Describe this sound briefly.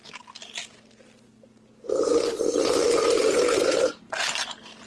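Rustling and scraping of a phone being handled, its microphone rubbing against cloth or hands.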